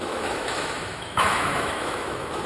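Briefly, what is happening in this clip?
Squash ball rally.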